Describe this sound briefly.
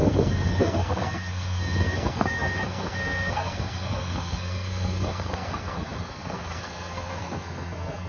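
Komatsu PC210 excavator's diesel engine running steadily under load.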